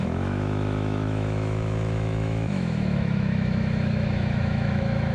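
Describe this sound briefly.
Pit bike engine running under riding load.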